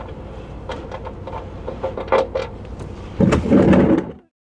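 Light clicks and knocks of hand work on metal parts under a pickup truck, then a louder clattering burst about three and a half seconds in that stops abruptly.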